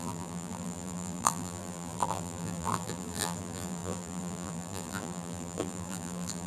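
Close-up chewing and mouth sounds of someone eating, with scattered soft clicks and crunches, the sharpest about a second in, over a steady low hum.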